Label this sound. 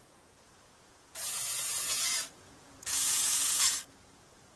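toy motor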